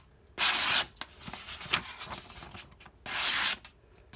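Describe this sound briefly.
A steel pocket-knife blade is stroked steadily across a whetstone.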